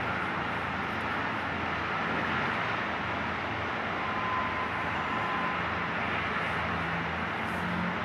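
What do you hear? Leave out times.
Steady noise of slow road traffic on a bridge roadway, with a low engine hum that comes and goes.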